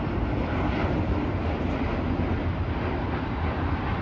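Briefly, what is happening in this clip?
Jet engines of departing airliners climbing out after takeoff.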